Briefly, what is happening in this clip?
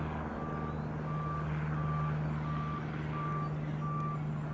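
A vehicle's reversing alarm beeping steadily and evenly over a steady engine drone that slowly fades.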